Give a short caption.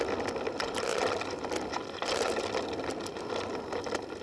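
Mountain bike riding over dirt singletrack.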